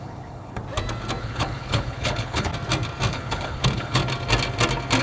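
Electric motor of an automatic aluminum chicken coop door running as it raises the sliding door: a steady mechanical whirr with a thin whine and a stream of small clicks, starting about a second in after a brief pause at the bottom.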